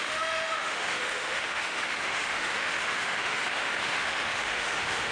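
Audience applauding steadily after a dance performance.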